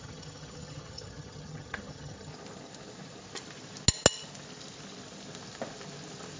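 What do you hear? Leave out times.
Battered and breaded onion rings sizzling steadily in hot frying oil. A few sharp clicks cut through the sizzle.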